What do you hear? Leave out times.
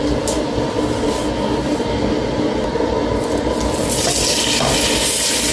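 Seasoned raw pork dropped by hand into hot oil in a nonstick frying pan. A few light clicks come first.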